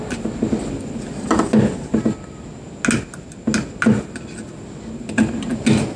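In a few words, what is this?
plastic connectors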